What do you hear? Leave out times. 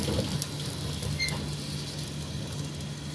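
Gas oven burner hissing steadily over a low hum.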